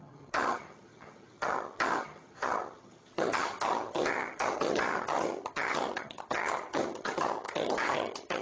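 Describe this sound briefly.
A small group of people doing a slow clap.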